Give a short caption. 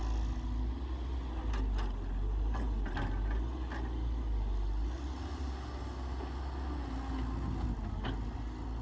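Diesel engines of a Hyundai Robex 1300W wheeled excavator and a farm tractor running, the excavator's engine rising and falling with load as it digs and swings.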